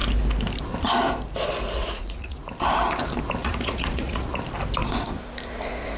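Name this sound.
chewing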